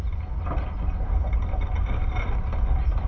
Bikuskis, Lithuania, the fence at abandoned sport yard
contact microphones on the fence surrounding abandoned sport yard
18 May 2019